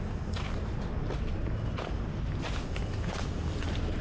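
A hiker's footsteps on a rainforest trail covered in fallen leaves, irregular steps about every two-thirds of a second.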